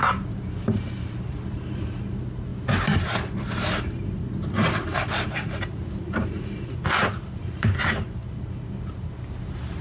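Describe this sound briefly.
Chef's knife cutting and dicing a tomato on a cutting board: irregular knocks of the blade against the board and scraping strokes.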